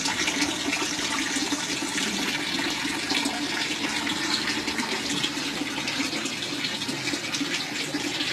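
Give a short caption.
Water running steadily into a small garden pond, a continuous splashing trickle.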